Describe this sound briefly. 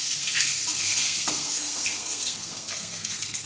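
Food frying in hot oil in a steel kadai (wok), a steady sizzle, with occasional scrapes and clinks of a metal spatula turning it.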